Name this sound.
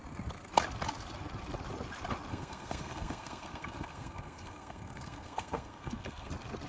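ambience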